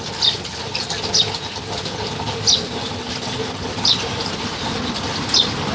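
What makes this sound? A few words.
bird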